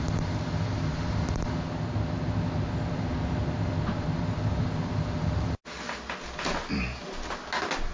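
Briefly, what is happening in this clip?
Motorized display turntable running with a steady low hum and faint rapid ticking.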